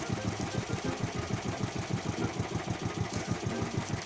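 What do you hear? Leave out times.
Small fishing boat's engine running steadily, with an even, rapid beat.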